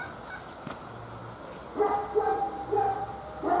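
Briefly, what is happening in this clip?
Domestic fowl calling.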